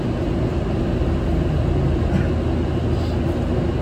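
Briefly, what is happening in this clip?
Interior running noise of a Mitsubishi Fuso Aerostar city bus under way: a steady diesel engine hum with road and tyre rumble.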